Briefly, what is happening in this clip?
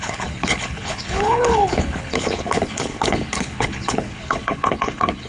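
Wooden pestle pounding a chilli-garlic paste in a wooden mortar.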